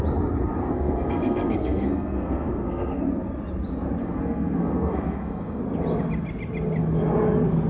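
An aircraft passing overhead out of sight above low cloud: a steady low rumble with a faint hum, while small birds chirp now and then.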